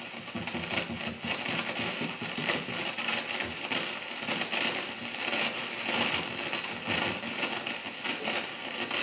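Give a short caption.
Fender Super Reverb tube amp hissing and crackling through its speaker with its volume controls all the way down, irregular pops over a steady noise while its tubes are checked for sensitivity. The technician suspects the output tubes or the phase inverter stage rather than the preamp, since the noise stays with the volume turned down.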